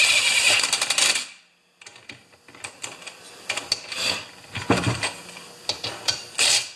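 Cordless drill-driver running a screw into a metal sealing plate on a chainsaw crankcase for about a second, ending in rapid clicking. Scattered light clicks and taps of the bit and parts follow, with another brief burst of the drill near the end.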